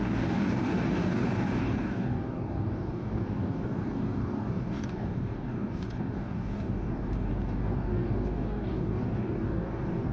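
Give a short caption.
Cabin noise inside a moving Tata Tigor: its 1.2-litre three-cylinder petrol engine and the road noise, growing gradually louder.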